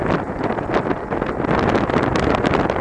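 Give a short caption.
Wind buffeting the microphone of a camera on a moving motorcycle: a steady rushing noise that gusts and crackles unevenly.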